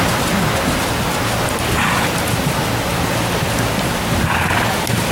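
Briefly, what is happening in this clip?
Horse cantering on a sand arena: hoofbeats.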